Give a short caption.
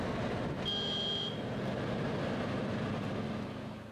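Road traffic: a large truck and cars passing close by.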